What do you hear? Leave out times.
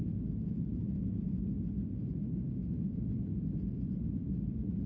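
Steady low rumble inside the cabin of a flydubai Boeing 737 taxiing on the ground, its jet engines running at taxi power.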